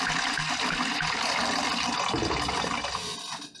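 Water pouring from a plastic gallon jug through a funnel into another plastic gallon jug, a steady pour that tapers off and stops shortly before the end.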